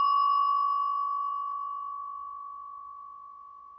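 A small bell struck once, its clear high tone ringing out and fading away slowly and evenly.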